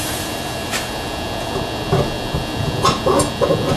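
A few light knocks and clicks as a cast aluminium centrifuge rotor bowl is handled and set back onto the centrifuge, over low room noise.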